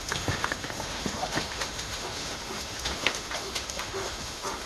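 Water dripping and trickling off a rock overhang after heavy rain, many drops splattering irregularly on rock and leaf litter.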